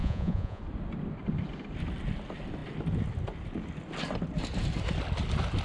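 Wind buffeting the camera microphone in gusts, a low rumble, with a short rustle about three and a half seconds in.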